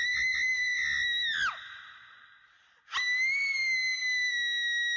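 A long, shrill scream held at one high pitch, breaking off with a falling pitch about one and a half seconds in; a second scream of the same kind starts about a second and a half later and holds steady.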